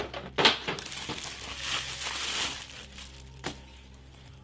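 Plastic packaging crinkling and rustling as a new camera body is unwrapped from bubble-wrap and a thin plastic bag. There are sharp crackles in the first second, a denser rustle in the middle, and a single click a little before the end.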